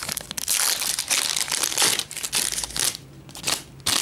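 Shiny trading-card pack wrapper crinkling and crackling as it is pulled out and handled, with a pause of about a second near the end before the crinkling starts again.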